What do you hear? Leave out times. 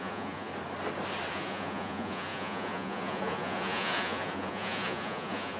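A small open boat under way, its motor humming steadily under the rush of water along the hull, with splashes now and then. Wind buffets the microphone.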